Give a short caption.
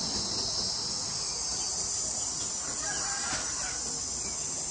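A steady, high-pitched chorus of insects chirring, several tones layered together.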